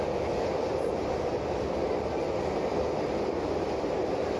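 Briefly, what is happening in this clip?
Kazan Metro 81-553.3 train running between stations through a tunnel, heard from inside the car at the doors. It is a loud, steady noise from the wheels and running gear, level throughout with no braking or stops.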